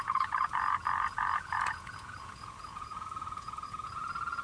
水上巷, 南投縣埔里鎮桃米里 - Frogs chirping
Prior to the recording and live sound of frogs
Zoom H2n MS+XY